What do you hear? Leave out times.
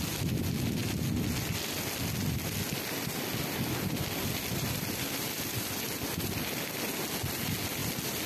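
Steady rain falling on a wet cobblestone street.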